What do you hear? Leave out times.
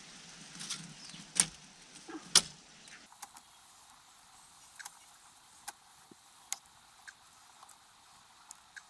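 Irregular rustles and sharp clicks from the grass nest and surrounding leaves as a red-whiskered bulbul moves about at its nest.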